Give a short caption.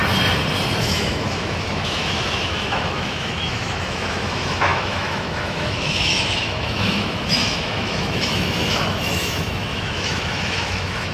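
Double-stack intermodal freight train passing: steady rumble of the well cars' steel wheels rolling on the rails, with a high wheel squeal coming and going several times.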